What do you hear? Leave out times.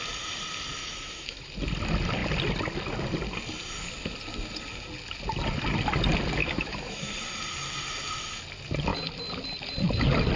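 Scuba diver breathing through a regulator underwater.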